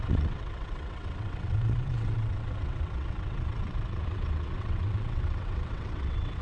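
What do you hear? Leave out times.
Nissan Navara pickup's engine running at a low idle-speed crawl down a steep sandy track, its note swelling and easing with light throttle. A few sharp clicks.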